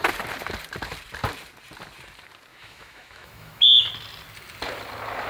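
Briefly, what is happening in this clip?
Downhill mountain bike riding on a dirt race track: tyres skidding and crunching over dirt and the bike rattling over bumps, with spectators shouting. Three loud, shrill whistle blasts cut through.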